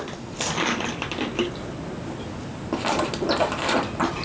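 Plastic milk bottle being handled: faint scattered clicks and crackles, a little busier about a second in and again around three seconds in.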